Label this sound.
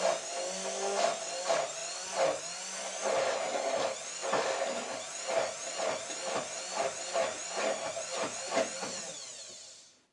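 immersion blender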